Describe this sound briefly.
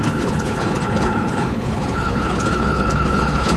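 Military cargo truck driving, heard from the canvas-covered cargo bed: a steady engine and drivetrain rumble with a steady high whine over it.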